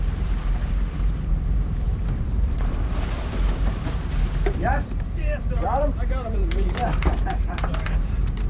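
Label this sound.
boat engine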